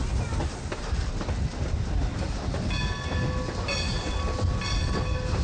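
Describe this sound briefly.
Strasburg Rail Road #90, a 1924 Baldwin 2-10-0 Decapod steam locomotive, standing with a low steady rumble.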